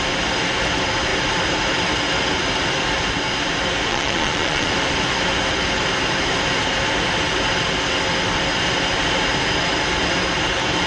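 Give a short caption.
Fouga Magister's twin Turbomeca Marboré turbojets heard from inside the cockpit in flight: a steady, even rush of jet noise with several faint steady whining tones over it.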